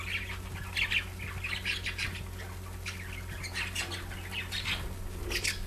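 Pet budgerigars chirping and chattering, short high calls coming every fraction of a second, with a brief flutter of wings near the end as one budgie lands on a hand.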